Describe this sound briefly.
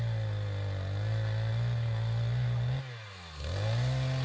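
Two-stroke chainsaw bucking dry ponderosa pine logs at full throttle, its engine pitch sagging and recovering as the chain bites. It drops back to idle a few times between cuts and revs up again.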